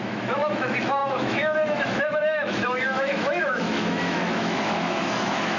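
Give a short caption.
A field of hobby stock race cars with V8 engines running together around a dirt oval, heard as a continuous engine drone from the grandstand. Voices come and go over it.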